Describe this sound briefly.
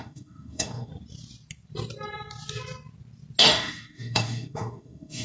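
Scattered light kitchen knocks and clicks.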